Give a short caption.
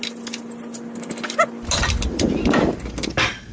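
Hand tools and hardware clinking as nuts are fitted and tightened on bolts with a wrench: scattered short metal clicks and taps.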